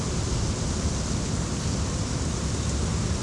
Jūrmala, Latvia, rain starts, abandoned area
walking through half abandoned aream collecting Ivan Chai for tea, suddenly sky darkens....